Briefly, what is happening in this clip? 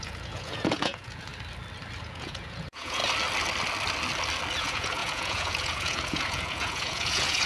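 Oil sizzling as stuffed wheat-flour pastries deep-fry in an iron kadai over a wood fire.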